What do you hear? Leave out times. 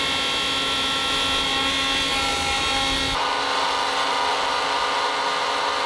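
Electric blender motor running steadily, its pitch changing abruptly a few times.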